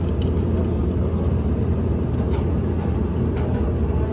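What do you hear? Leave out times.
Steady low room hum with light scattered clicks and jingles.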